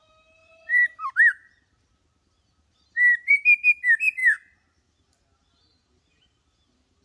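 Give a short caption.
White-rumped shama (murai batu) singing: five short phrases of clear whistled notes, some sliding down, with long pauses between them.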